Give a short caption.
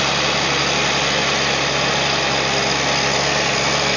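Fendt 716 tractor's six-cylinder diesel engine running steadily under load as it pulls a four-furrow reversible mouldboard plough through the soil.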